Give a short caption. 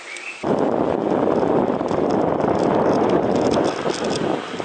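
Small birds chirping in woodland.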